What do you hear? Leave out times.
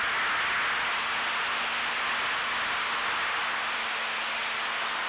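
Steady, loud rush of air and propeller noise from a radio-controlled model airplane in flight, picked up by a camera on its nose, with a faint steady motor hum beneath.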